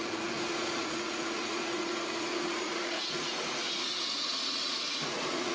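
Wet-dry shop vac running steadily: a motor hum under the rush of air. About two and a half seconds in, for about two seconds, the hum drops out and a higher hiss rises while the pantyhose-covered hose end is held to the sink drain, sucking at it. Then the steady running sound returns.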